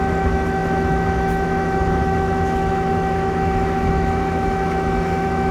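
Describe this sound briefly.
Steady hum of a powered-up Mazak Quick Turn Nexus 250-II CNC lathe, several fixed tones held over a low rumble.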